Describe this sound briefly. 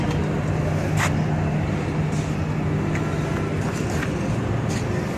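Tow truck engine idling with a steady low hum, with a few sharp clicks over it.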